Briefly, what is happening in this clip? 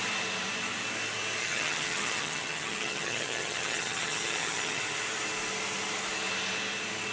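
Sebo X4 upright vacuum cleaner running steadily over carpet, with a steady high whine over its motor and airflow noise. The sound swells and dips slightly as the vacuum is pushed and pulled across the pile.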